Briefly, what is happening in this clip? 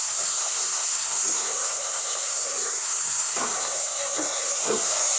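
Chopped tomato, onion and green chillies sizzling in hot oil in a metal kadai.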